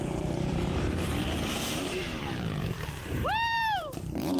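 Motocross bike's engine revving and gliding up and down in pitch as it leaves the ramp and flies through a backflip. Late on comes a loud, high, whistle-like tone that rises and falls.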